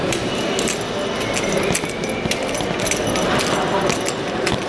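Indistinct chatter of shoppers in a mall, with scattered light jangling clicks and clinks close to the microphone.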